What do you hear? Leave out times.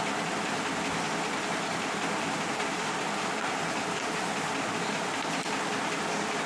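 Steady rushing background noise, like a fan or hiss.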